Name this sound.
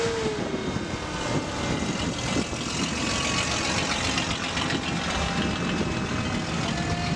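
fire truck siren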